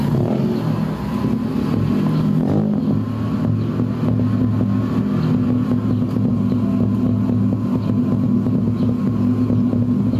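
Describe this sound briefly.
Car engine running.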